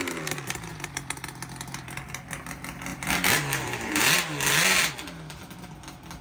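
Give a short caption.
Motorcycles riding past one after another, their engines accelerating.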